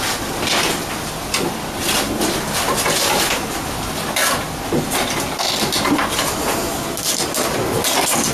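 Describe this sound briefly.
Kittens scrambling on a tree-branch cat tree: irregular scratches and scrapes of claws gripping the bark, with small knocks.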